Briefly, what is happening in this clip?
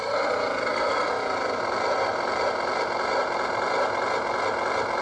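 Small battery-powered ride-on toy motorcycle running, its electric motor whirring as it rolls over gravel.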